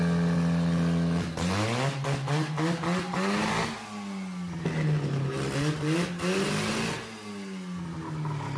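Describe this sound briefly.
Rebuilt rotary engine on its first test run, revved up and back down several times between stretches of steady running.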